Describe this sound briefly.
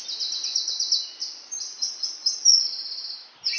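Small songbirds singing.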